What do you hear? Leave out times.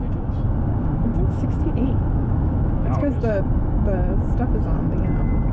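Steady road and engine rumble inside a moving car's cabin.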